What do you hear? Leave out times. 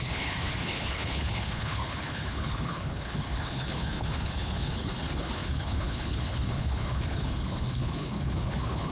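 Radio-controlled scale rock crawler with an electric motor driving over loose gravel and weeds: a faint motor whine with small clicks and crunches from the stones under its tyres, over a steady low rumble.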